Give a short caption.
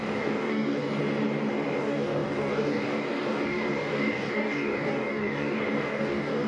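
Lockheed CC-130J Hercules running all four Rolls-Royce AE 2100 turboprop engines on the ground, their six-bladed propellers turning. The sound is a steady, loud propeller drone with a high turbine whine over it.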